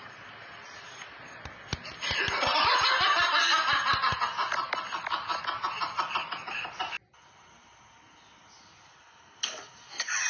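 Laughter: a loud run of quick ha-ha pulses lasting about five seconds, which cuts off abruptly.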